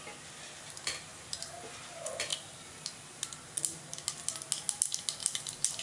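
Mustard and cumin seeds sizzling and crackling in hot oil for a South Indian tempering, with sparse pops early on that grow denser and louder over the second half.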